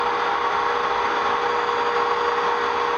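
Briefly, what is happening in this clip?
Trim router on an MPCNC Primo CNC machine running at speed with a steady high whine as its 1/8-inch single-flute end mill cuts plywood.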